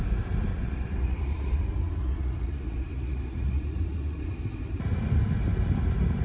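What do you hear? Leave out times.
Steady low road and tyre rumble heard inside the cabin of a moving 2018 Kia Soul EV, an electric car with no engine note.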